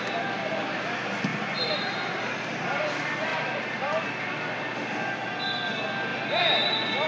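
Crowd of spectators and coaches in a large gym, many voices talking and shouting over one another without pause. A high steady tone sounds three or four times, each for under a second.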